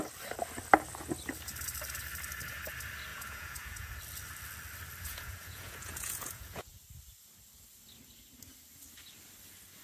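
Hand-pump garden sprayer: a few sharp clicks from the pump handle in the first second or so, then the spray wand hissing steadily, cutting off suddenly about seven seconds in.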